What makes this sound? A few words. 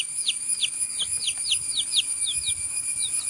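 chick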